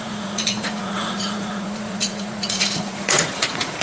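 Small handling clicks, then a sharp knock about three seconds in as a security camera's back box is set against a mounting board. A faint steady low hum runs underneath and stops at the knock.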